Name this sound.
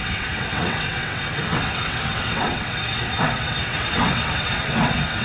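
steam locomotive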